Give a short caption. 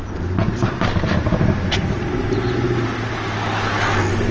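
Cars pulling away one after another: engine noise.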